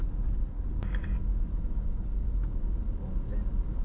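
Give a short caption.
Vehicle driving on a dirt ranch road, heard from inside the cabin: a steady low rumble of engine and tyres.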